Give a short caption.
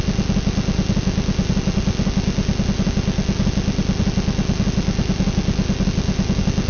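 Steady low buzz with hiss from a blank, unrecorded stretch of videotape, with no programme sound.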